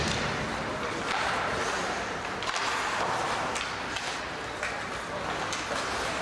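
Ice hockey play in an arena: skates scraping the ice and a string of sharp knocks and thuds from sticks, puck and boards, with indistinct voices in the rink.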